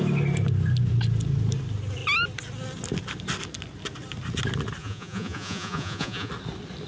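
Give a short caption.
Very young kittens mewing.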